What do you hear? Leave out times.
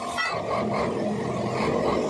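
Oxy-fuel cutting torch hissing steadily as it cuts through steel.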